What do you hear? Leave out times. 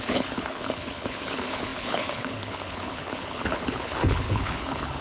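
Meat hissing and sizzling on hot stones inside a metal milk can as khorkhog is layered by hand, with a few knocks against the can.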